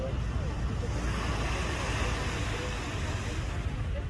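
Steady rushing outdoor noise on a phone microphone at the shore, with a few indistinct voice sounds right at the start.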